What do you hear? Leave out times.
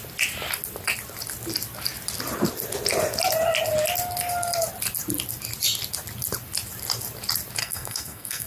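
A cat eating wet cat food from a small tin.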